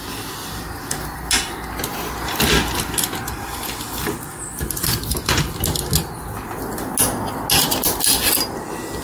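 Light metallic clicks and clinks, irregular and scattered, bunching up in quick clusters about four and a half and about seven and a half seconds in: a steel tube tool and a small pick handling the valve spring retainers and keepers of a Suzuki Hayabusa cylinder head.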